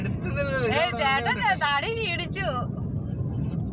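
Steady low rumble inside a moving car's cabin. A high-pitched voice sounds over it for the first three seconds or so and then stops, leaving only the rumble.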